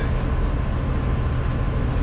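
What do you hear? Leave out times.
Semi truck cab interior noise at highway speed: a steady low drone of the diesel engine and road, with a few short bits of voice.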